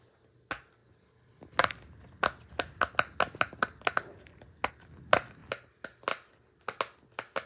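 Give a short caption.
Bubbles of a large silicone Pop-It fidget toy being pressed by hand, each giving a sharp pop. A few single pops come first.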